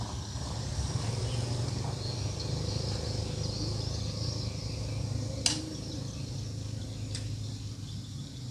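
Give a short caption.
Steady high insect buzz over a low steady hum.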